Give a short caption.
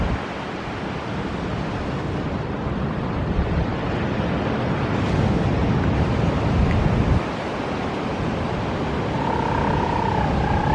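Ocean surf and wind making a steady rushing noise, its low rumble dropping away and returning a few times.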